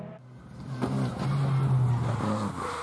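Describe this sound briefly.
Rally cars racing past one after another, engines revving hard with the pitch climbing and dropping through gear changes.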